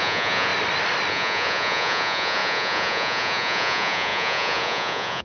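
Electric drill mixer running steadily, churning cement-based crystalline waterproofing powder with water into a slurry. Its motor whine wavers slightly, and the sound stops abruptly near the end.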